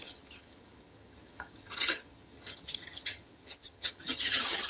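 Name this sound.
aluminium foil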